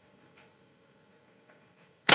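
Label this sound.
air rifle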